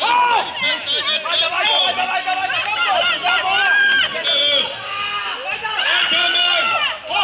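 Several people shouting and talking over one another, loud and continuous, with crowd noise behind.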